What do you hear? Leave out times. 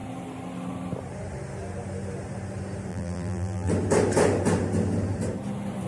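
Metal workshop noise.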